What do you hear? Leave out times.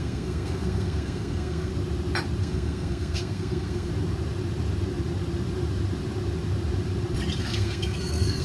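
Steady hum of lab fume-hood ventilation.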